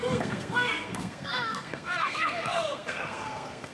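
Voices calling out across a football pitch, fainter than close-up speech, with a few short knocks of a football being kicked.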